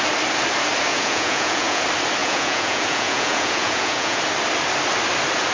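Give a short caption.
Heavy monsoon rain pelting corrugated metal roofs and muddy ground, with water streaming off the roof edges: a dense, steady rush that doesn't let up.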